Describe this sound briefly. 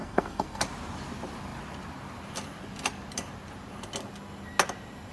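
Sharp metal clinks and clacks of aluminium moka pots being handled, unscrewed and set down on a metal stove top.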